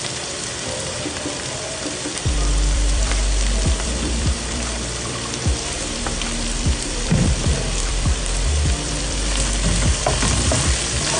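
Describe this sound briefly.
Chopped onions, garlic and green chili sizzling steadily in oil in a frying pan.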